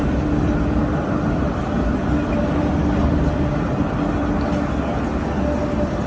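Steady electrical hum of an Alstom Citadis tram beside the platform, a low even tone over street noise.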